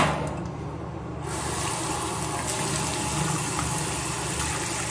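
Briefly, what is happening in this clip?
Bathroom basin tap running.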